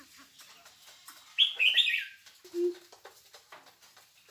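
Caged birds calling: a loud, harsh chattering run of high calls about one and a half seconds in, then a single short low hoot, with fainter falling calls near the start.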